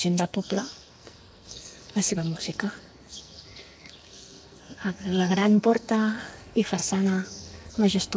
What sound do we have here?
Guacimara Martínez
Record de la Plaça de l'Església
Remembrance of the Church Square
Brossart, Square, Bells, Esglesia, Remembrance, Church, Teacher, Bordils, Campanes